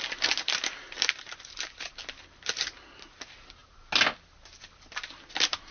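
Foil snack bag crinkling and rustling in irregular bursts as it is opened and handled, the loudest burst about four seconds in.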